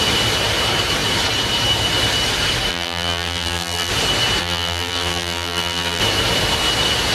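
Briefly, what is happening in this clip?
Gas turbines of a TriCat 45M high-speed catamaran ferry running steadily with a high whine, over the rushing churn of its waterjets as it manoeuvres to berth.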